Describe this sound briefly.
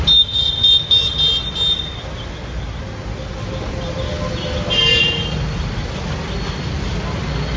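Street traffic running steadily.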